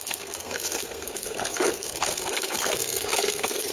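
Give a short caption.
Hard plastic wheels of a toddler's tricycle rattling and clattering over brick pavers.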